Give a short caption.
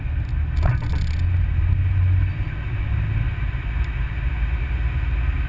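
Vehicle driving slowly along a rough dirt road: a steady low engine and road rumble with tyre and body noise.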